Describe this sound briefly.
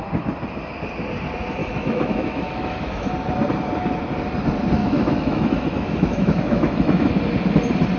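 A passenger train of coaches passing close at speed.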